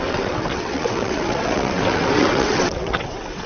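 Small waves washing onto a sandy beach, a steady wash of noise that dips a little about two and a half seconds in.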